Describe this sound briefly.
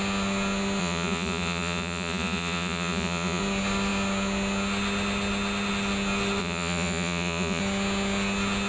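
Small electric motor and propeller of a HobbyZone Champ RC plane running at a steady high speed, heard from on board with air rushing past.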